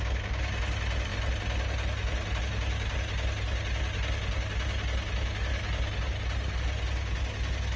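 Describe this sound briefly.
Narrowboat diesel engine running steadily at low revs, a constant low throb.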